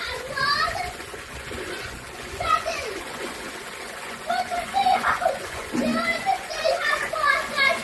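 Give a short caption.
Children shouting and calling to each other while playing in a swimming pool, with water splashing over the steady pour of a fountain spout into the pool.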